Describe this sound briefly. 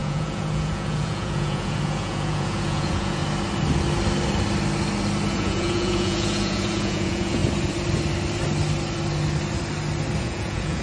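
Farm tractor's diesel engine running steadily under load as it tows a tracked military vehicle past, with a steady rumble of tyres on a muddy road.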